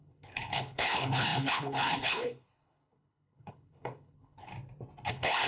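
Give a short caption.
Hacksaw cutting new teeth into a saw plate, in five short bursts of rapid back-and-forth strokes, one tooth per burst. Between the cuts come a few light clicks as the guide jig is shifted along to the next tooth.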